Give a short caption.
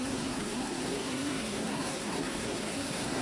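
Inside the cab of steam locomotive Southern Pine Lumber Co. #28 under way: a steady hiss and rumble of steam and running gear.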